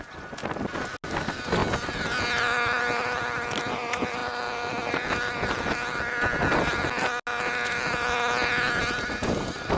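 A small engine buzzing steadily at a high, even pitch, with the crackle and rustle of dry sticks and branches being picked up and carried.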